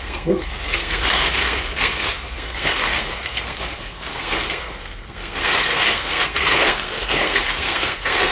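Clear plastic wrapping crinkling and rustling as a rifle is slid out of its plastic bag, in irregular crackly bursts.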